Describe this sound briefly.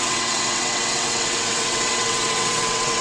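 Steady whir of the small electric motor and plastic gearing turning a Lego model steam engine's crank, flywheel and valve gear, with a constant high hum over a hiss.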